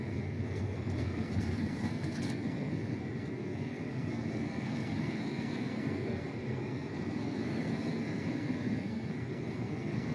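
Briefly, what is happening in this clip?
A freight train of loaded timber wagons rolling past close by: steady noise of wagon wheels running on the rails, with no let-up.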